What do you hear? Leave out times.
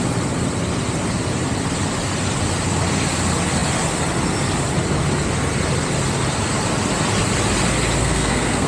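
Cars and a motorbike driving through shallow floodwater on a street, their tyres swishing and splashing through the water over steady engine noise, swelling as each vehicle passes.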